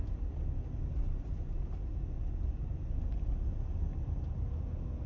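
Motorhome running, a steady low rumble of engine and rolling noise.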